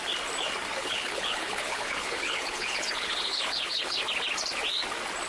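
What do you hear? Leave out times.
Stream running steadily with birds calling over it.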